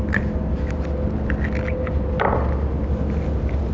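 Oyster knife working into an oyster shell's hinge: a few small clicks and scrapes of steel on shell, with one sharp click about two and a half seconds in, over a steady hum.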